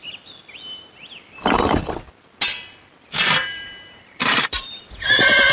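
Four short scraping and knocking sounds of a trowel and stone blocks being set in mortar, then a horse whinnying near the end.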